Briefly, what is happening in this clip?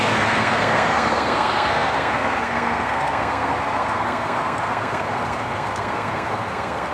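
A car passing on a wet road.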